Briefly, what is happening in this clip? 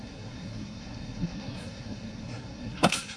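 Irregular clicks and knocks of hand tools and bolts against metal as the rocker cover of a Land Rover Td5 diesel is being bolted down on a new gasket.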